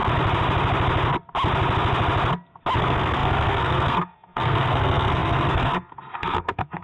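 Airsoft gun firing four long full-auto bursts, each a loud rapid rattle lasting about a second or more with short pauses between. Scattered clicks and knocks follow near the end.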